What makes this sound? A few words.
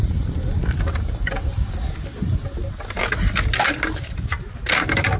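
knocks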